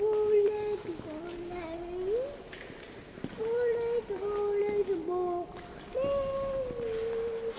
saint Jijli church, Husova street
singing in the church
Prague 1-Old Town, Czech Republic, 4 November 2011, 16:45